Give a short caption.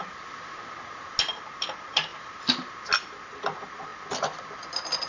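Metal-on-metal clinks and knocks of tools and parts being handled at a milling machine, an irregular series of short sharp clinks over a steady hum.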